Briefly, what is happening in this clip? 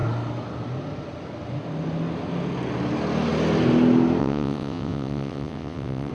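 Supercars, among them a Ferrari F40, a Ferrari 360 and a Porsche Carrera GT, driving past one after another, about seven in turn. Each engine revs and its pitch rises and falls as the car goes by.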